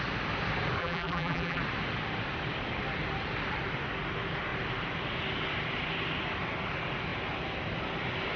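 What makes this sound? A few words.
turboprop airliner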